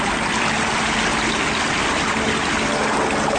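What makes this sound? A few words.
stream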